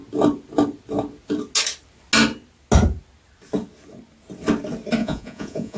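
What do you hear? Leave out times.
Hands working inside a computer tower case, freeing its cables: a run of short scrapes and rattles, with four sharp knocks against the case.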